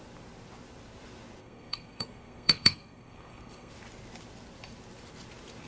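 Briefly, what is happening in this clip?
Stainless steel measuring spoon scraping ground cumin out of a spice jar and tapping against the rim of a glass mason jar: soft scrapes and small clicks.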